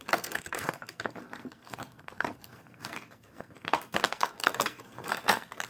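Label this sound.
plastic packaging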